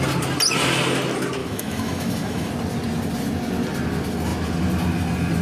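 A single sharp metal clank about half a second in, as a steel hand tool strikes the lathe's chuck or carriage, over a steady low machine hum.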